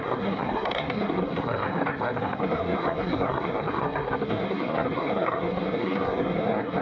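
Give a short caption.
A vehicle engine running steadily, with a few sharp clicks or knocks scattered through it.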